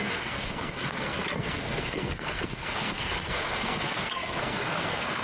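Steady rush of wind and water on a sailboat under way, broken by scattered sharp snaps and rustles as a line is hauled hand over hand and the sail cloth moves.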